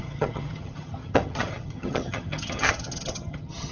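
Snap-off utility knife being handled: a few separate sharp clicks, then a quick run of ratcheting clicks lasting under a second, typical of the blade slider being pushed out.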